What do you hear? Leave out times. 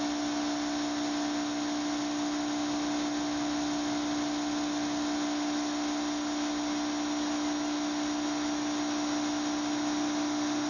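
A pressure washer switches on abruptly and runs steadily. It gives a constant hum.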